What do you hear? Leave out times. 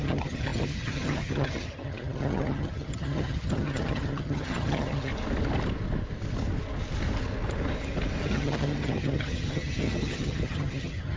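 Wind buffeting the microphone of a camera on a moving mountain bike, over the constant rattle of the bike on a rough dirt trail.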